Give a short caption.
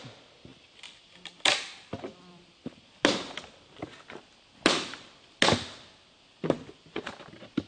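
Hatchet chopping into a log.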